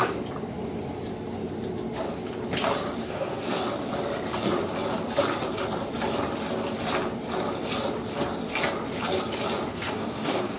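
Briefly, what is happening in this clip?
Crickets chirping steadily, with repeated squirts of milk from hand-milking a cow hitting the frothy milk in a plastic bucket.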